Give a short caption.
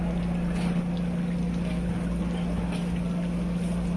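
Steady, loud machine hum with a low rumble. Over it, now and then, come short sharp clicks and taps from a knife cutting through a large amberjack's head on a wooden chopping board.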